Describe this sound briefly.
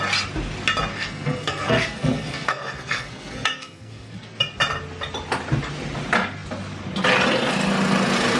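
Cookware clinking and scraping: a metal spoon against pans and a glass bowl, with stretches of sizzling from a frying pan on the stove.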